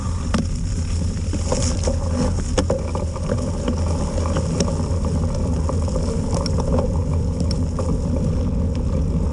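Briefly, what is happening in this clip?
Steady, loud wind and rolling noise on a bike-mounted camera as a cyclocross bike rides fast over a dirt forest path: a deep, unbroken rumble with a few faint knocks from bumps.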